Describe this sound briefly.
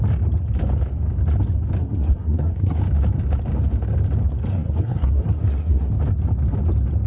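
Car creeping down a rough dirt and rock trail: a steady low rumble from the tyres and body, with frequent knocks and rattles as the suspension jolts over rocks and ruts.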